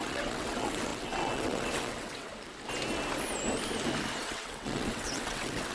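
Wind buffeting the microphone over choppy river water, in gusts that swell and ease every second or two, with a few faint high whistles.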